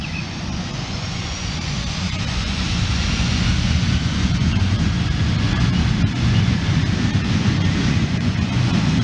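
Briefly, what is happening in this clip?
Boeing 737 twin jet engines at takeoff power during the takeoff roll: a loud, steady rumble with high whining tones that swells as the jet rolls past, through to lift-off.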